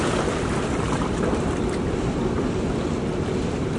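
Steady rush of churning river water below a dam spillway, mixed with a low rumble of wind on the microphone.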